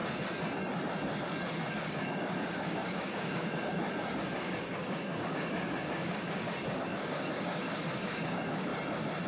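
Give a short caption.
Freight train of tank cars and covered hoppers rolling past: loud, steady noise of steel wheels on rail, with a clickety-clack of wheels passing over rail joints.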